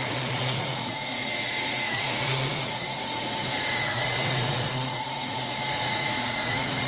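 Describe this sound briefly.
Miele Duoflex HX1 cordless stick vacuum switched on, its motor whine rising to speed.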